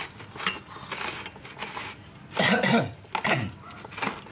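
Brass incense burner being scrubbed by hand with a cloth and salt-and-vinegar in a plastic basin: short rubbing strokes with metallic clinks and scrapes, and a louder burst of noise about two and a half seconds in.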